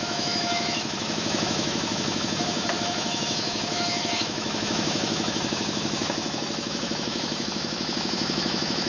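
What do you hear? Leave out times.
Sawmill band saw running steadily while sawing planks of waru (sea hibiscus) wood, its drive a constant drone with a high hiss that swells and fades as the blade cuts.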